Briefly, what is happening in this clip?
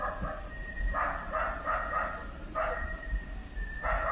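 Dogs barking in repeated bouts of several barks each, over a steady high-pitched drone and a faint high tone that comes and goes.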